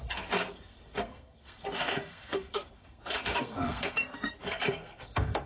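Metal hand tools clinking and clicking at a car wheel: a wheel spanner knocking against the wheel nuts and rim in irregular sharp clinks, with a heavier thump near the end.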